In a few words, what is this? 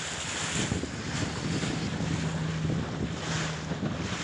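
boat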